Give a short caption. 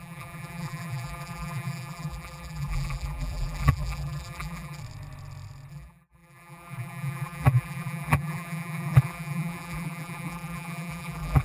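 Off-road vehicle engine droning steadily while riding along a bumpy sand track, with frequent sharp knocks and rattles from the bumps.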